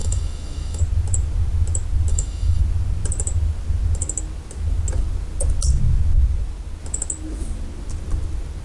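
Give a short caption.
Light, irregular clicks of a computer mouse and keyboard keys.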